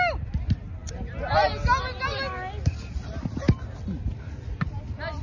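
Outdoor youth soccer sideline: a short shout just after the start, fainter overlapping calls from players on the field, and one sharp thud of a soccer ball being kicked about three and a half seconds in, the loudest sound.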